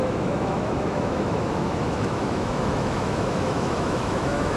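Fast-flowing mountain stretch of the Ganga (Bhagirathi) rushing steadily over boulders, heard close to the water as a bottle is held under the current.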